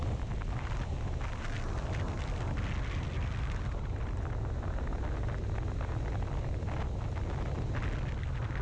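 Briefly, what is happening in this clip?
Wind buffeting a parachutist's helmet camera microphone under canopy on final approach: a loud, steady rushing with heavy low rumble.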